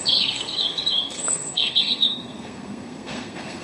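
A songbird singing two short, quick, high phrases in the first two and a half seconds, over a faint steady background.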